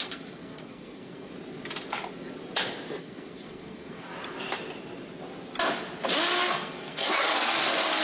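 Motorcycle assembly-line machinery: a low hum with a few sharp metal clicks, then from about five and a half seconds in three loud bursts of a power tool hissing and whirring, the last one held.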